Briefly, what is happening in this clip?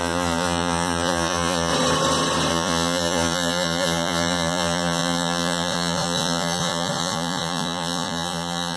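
Case MXM 120 tractor's diesel engine running steadily under load while pulling a slurry tanker and trailing injector across grassland.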